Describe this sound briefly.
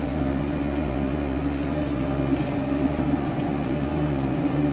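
International 3588 2+2 tractor's turbocharged six-cylinder diesel running steadily under way, heard from the cab.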